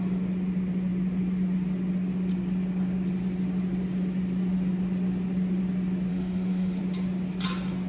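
Loud steady machine hum with a low droning tone, the running of kitchen equipment such as a fan or burner. A few light clinks, the first about two seconds in and a couple more near the end, from a ladle against the steel biryani pot.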